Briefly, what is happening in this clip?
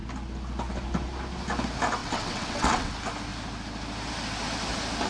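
Small tipper truck's engine running while its hydraulic tipper raises the bed.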